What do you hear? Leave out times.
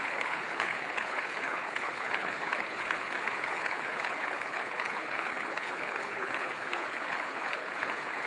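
Audience applauding.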